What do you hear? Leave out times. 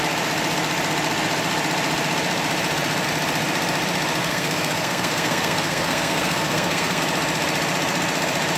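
Tajima multi-needle commercial embroidery machine running at speed, its needle bar stitching steadily in a continuous mechanical rattle.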